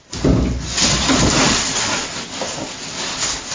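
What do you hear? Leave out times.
Rustling and handling noises as packaging and a fabric dust bag are pulled out of a cardboard box.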